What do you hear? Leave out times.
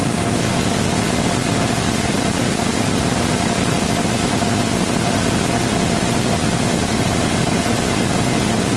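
Full-scale 3D-printed Rotating Detonation Rocket Engine combustor in steady burn on a test stand: a loud, unbroken rush of exhaust noise with a steady high tone running through it.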